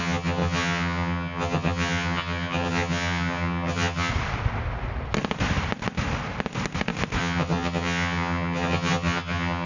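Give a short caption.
Daytime fireworks: a rapid, near-continuous barrage of aerial shell and firecracker bangs.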